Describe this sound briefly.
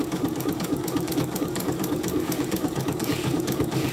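Portable CNY computerized embroidery machine running steadily, its needle stitching rapidly through thick knit fabric.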